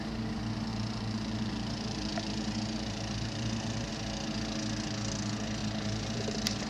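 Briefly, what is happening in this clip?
A steady mechanical hum that holds one even pitch.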